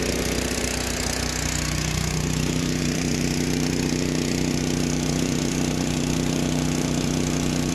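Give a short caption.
Small gasoline engine of a portable water pump running steadily, pumping rainwater out of a freshly dug pond through its suction hose.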